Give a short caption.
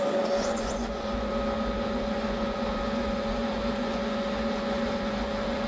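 Milling machine spindle running with a twist drill cutting into a metal cylinder-cover casting.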